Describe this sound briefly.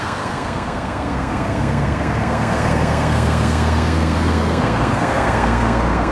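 Road traffic with diesel double-decker buses and cars passing close.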